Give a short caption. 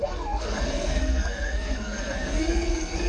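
Axial SCX6 electric RC rock crawler heard from its onboard camera: the motor and drivetrain whine, the pitch rising and falling with the throttle as it crawls, over a steady low rumble.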